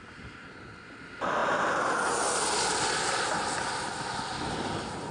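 Opel Corsa hatchback driving past on a track: tyre and engine noise that swells suddenly about a second in, peaks with a hiss, then slowly fades.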